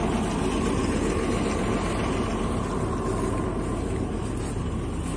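An engine idling steadily, an even hum with no change in speed.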